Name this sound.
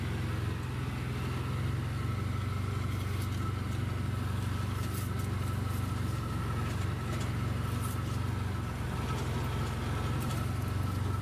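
ATV engine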